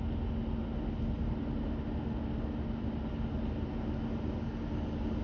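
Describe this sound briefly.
Car driving at a steady speed: an even, low rumble of engine and tyres on the road with a constant low hum, unchanging throughout.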